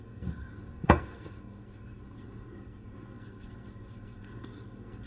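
Whirligig propeller handled on a workbench: one sharp knock about a second in, then faint rubbing and handling noise.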